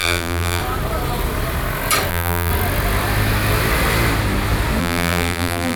Zhongzheng Rd., Ruifang Dist., New Taipei City - Small restaurant waiting for food
Ruifang District, New Taipei City, Taiwan